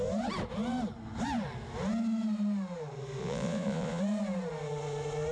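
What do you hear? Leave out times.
FPV freestyle quadcopter's Amaxinno 2305 2550 kV brushless motors on a 5S battery, spinning Dalprop 5046 props: a loud buzzing whine that rises and falls with the throttle.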